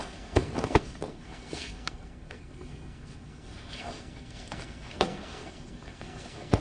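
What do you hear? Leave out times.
Two grapplers rolling and landing on training mats during a guard sweep: scattered dull thumps and scuffs of bodies and clothing on the mat.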